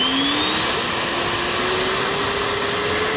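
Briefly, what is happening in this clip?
The 90 mm electric ducted fan of a 3D-printed RC Viggen jet spooling up for a hand launch.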